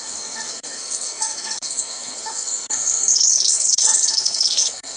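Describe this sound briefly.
Birds chirping over a steady high insect chirring.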